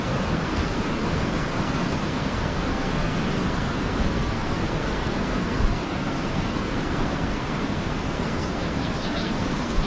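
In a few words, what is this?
ambient noise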